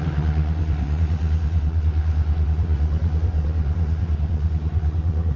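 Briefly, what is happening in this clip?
Diesel passenger locomotives running, a steady deep engine rumble throughout.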